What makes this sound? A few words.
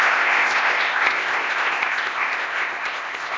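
audience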